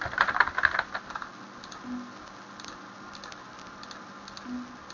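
Computer keyboard typing: a quick run of keystrokes in the first second and a half, then a few faint clicks over a steady hiss.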